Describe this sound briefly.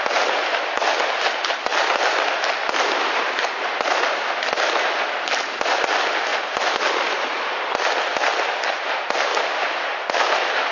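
Fireworks and firecrackers going off in a nonstop barrage.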